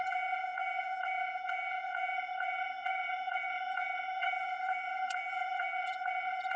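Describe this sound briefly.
A KiHa 40 diesel railcar passes close by, with engine rumble and wheel noise on the rails.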